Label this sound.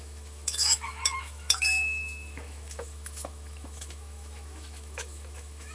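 fork on plate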